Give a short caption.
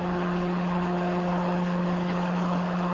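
Philippine Red Cross amphibious truck's engine running at a steady speed, a constant low drone, over the hiss of rain falling on floodwater.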